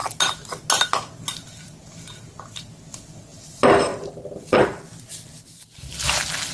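A spoon clinks a few times against a glass mixing bowl, then two louder knocks on the bowl ring briefly about three and a half and four and a half seconds in. Near the end comes a soft rustle as gloved hands toss the seasoned bellflower-root strips.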